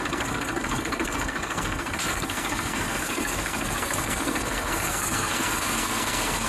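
Tractor's diesel engine running steadily, heard close up from on the tractor.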